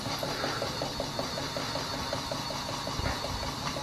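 Small battery-powered toy hamster's motor running, with a rapid, even ticking.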